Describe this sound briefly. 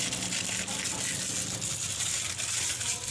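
Thin clear plastic crinkling and rustling in the hands as it is wrapped tightly around an engine sensor connector, with a faint steady low hum underneath.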